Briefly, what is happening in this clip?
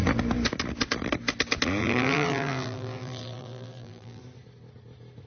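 Turbocharged three-cylinder four-stroke engine of a 2013 Arctic Cat XF1100 Turbo snowmobile running hard.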